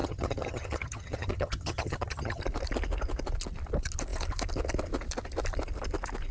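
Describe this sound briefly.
Close-miked eating sounds played at double speed.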